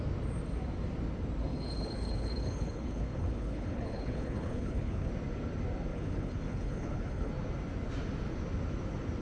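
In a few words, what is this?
city noise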